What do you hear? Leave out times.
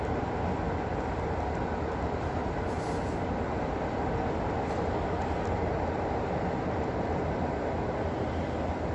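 Passenger train rolling slowly along a station platform, heard from an open carriage window: a steady low rumble of wheels on rail with a few faint clicks.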